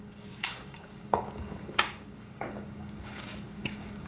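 Handling noise on a tabletop: about six light clicks and knocks, spaced roughly half a second to a second apart, as a plastic-and-metal telescopic pole is handled and set aside and a cardboard box is picked up.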